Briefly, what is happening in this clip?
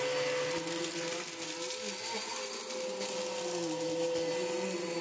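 A 2013 Bissell Powerforce Helix upright vacuum cleaner switches on.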